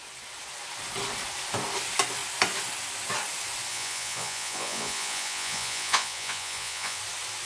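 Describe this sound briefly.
Diced vegetables frying in oil in a frying pan, sizzling steadily while being stirred with a spoon.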